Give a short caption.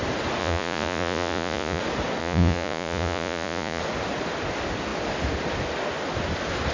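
Storm surf breaking against a rock jetty, a steady churning wash of waves with strong wind and a few low thumps.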